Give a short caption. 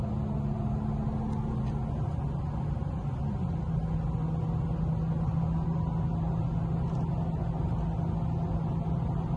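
Infiniti Q50's twin-turbo V6 with an aftermarket exhaust, droning steadily at highway cruise, heard from inside the cabin over tyre and road noise.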